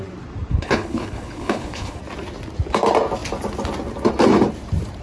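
Plastic kitchenware (a chopping board and bowls) knocking and clattering together as it is packed into a woven plastic sack, with the sack rustling. There are four separate knocks, the loudest about three and four and a half seconds in.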